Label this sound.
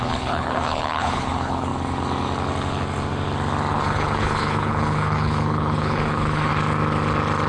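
propeller aircraft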